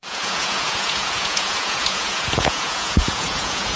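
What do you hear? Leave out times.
Heavy rain pouring down, a steady hiss, with a few scattered sharp taps.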